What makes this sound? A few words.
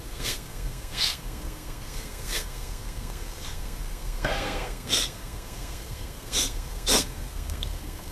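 sniffing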